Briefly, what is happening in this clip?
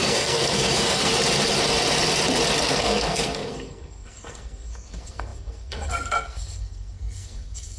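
Combination lathe-mill's drill spindle running while a stubby drill bit cuts through metal tubing: a steady whirring machine noise.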